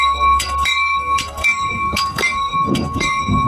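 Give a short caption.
Metra commuter train departing.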